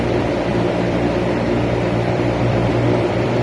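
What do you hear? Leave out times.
Electric fan running with a steady hum.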